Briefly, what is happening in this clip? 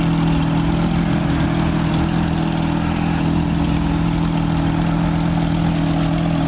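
Porsche 911 GT3 flat-six with an Akrapovič exhaust revving hard.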